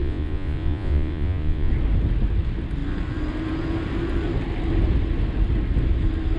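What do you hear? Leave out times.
Wind buffeting the microphone of a camera on a moving bicycle, a continuous low rumble.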